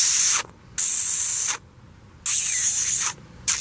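Four short bursts of hissing, each under a second long, with brief gaps between them.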